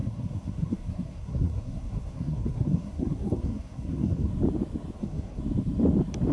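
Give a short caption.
Wind buffeting the camera microphone.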